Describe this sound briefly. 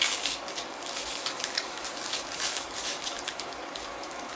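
Plastic wrapper of a meat snack stick crackling and crinkling as it is torn open by teeth and hands.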